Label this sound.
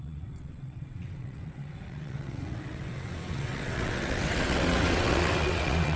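engine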